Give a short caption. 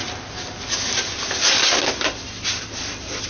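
Cardboard packing and metal grill parts being handled during the unboxing of a portable grill: irregular rustling, flapping and clattering.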